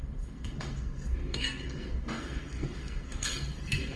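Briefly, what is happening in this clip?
A metal fork scraping and clicking against a plate in a handful of short strokes while someone eats, with quiet mouth sounds of eating.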